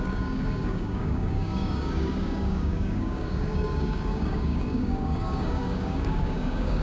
dortmund, phoenix halle, ausstellung hardware medienkunstverein
in grosser ehemaliger industriehalle, medienkunstausstellung, gang durch verschiedene exponate
soundmap nrw
social ambiences/ listen to the people - in & outdoor nearfield recordings